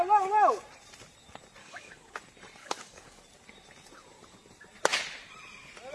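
A man's chanted calls to the horse end in the first second. Then a horse-training whip cracks once, sudden and loud, about five seconds in, to urge the horse on.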